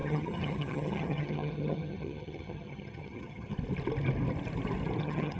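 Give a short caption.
Scuba diver breathing underwater through a regulator.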